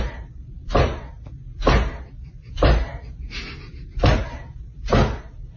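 A pet's tail thumping on a wooden floor, about once a second.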